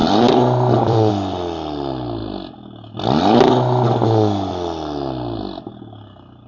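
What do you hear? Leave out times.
Volkswagen Golf GTI Mk7's turbocharged 2.0-litre four-cylinder, fitted with an Fi valvetronic catback exhaust and catless downpipe, free-revved in throttle blips. First come three moderate revs with the exhaust valves closed.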